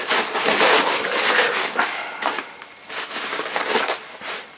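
Gear being packed into a nylon backpack pocket: irregular rustling and plastic crinkling as items are handled and pushed in, with a couple of sharp clicks in the second half.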